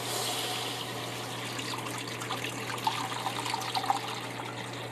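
Water poured from a pitcher into a stainless steel pressure cooker, splashing steadily onto chunks of goat meat in the bottom of the pot.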